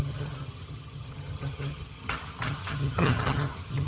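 A pause in a quiet room with a low hum, a few faint clicks, and a brief soft thump with a rustle about three seconds in.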